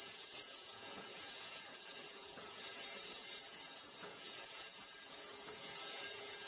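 Hand-spun rear wheel of a Ford Focus with the brake pads rubbing on the disc, giving a high-pitched squeal over a scraping hiss that swells and fades repeatedly as the wheel turns. The squeal is a sign of the worn rear brake pads.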